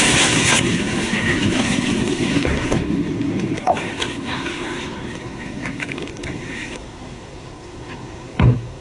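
Thin plastic carry-out bag crinkling as it is pulled open. About three and a half seconds in there is a single sharp click, and near the end two loud thumps less than a second apart.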